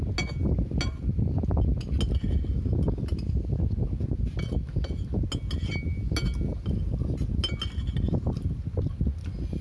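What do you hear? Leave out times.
Metal spoons clinking and scraping on plates as rice is eaten, in many sharp, irregular clinks. A steady low rumble runs underneath.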